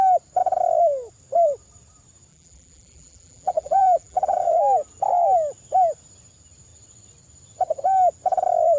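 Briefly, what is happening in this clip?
Spotted doves cooing.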